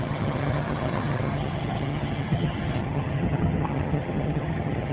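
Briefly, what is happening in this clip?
Floodwater rushing in a street, a steady noisy wash.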